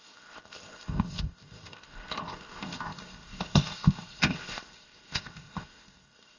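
Dry, dead branches and twigs scraping and snapping, and leaf litter crunching, as someone forces through dense leafless bush. There is a sharp crack right at the start, a low rumble of handling about half a second in, and several more snaps and knocks through the middle.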